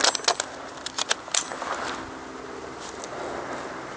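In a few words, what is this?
paintball marker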